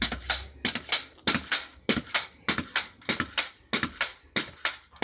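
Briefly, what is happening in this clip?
Pogo stick bouncing steadily on a paver patio.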